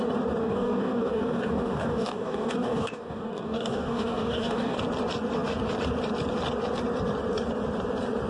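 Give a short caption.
A swarm of wild honeybees buzzing around their exposed wax combs, a steady low hum.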